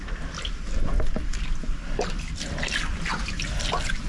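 Boots wading through shallow water, with irregular splashes and drips and one louder splash about a second in.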